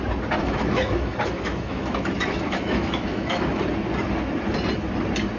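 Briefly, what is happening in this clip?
Komatsu PC120-6 excavator's diesel engine running with a steady low rumble, over a continual irregular metallic clatter of clanks and clicks.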